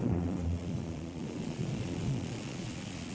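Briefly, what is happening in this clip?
Heavy rain pouring steadily onto pavement and grass.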